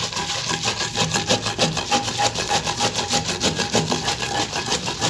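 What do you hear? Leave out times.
Long wooden pestle pounding and grinding soaked dried red chillies in a metal mortar: a continuous run of wet, gritty strokes as the chillies are worked with salt and water into a paste.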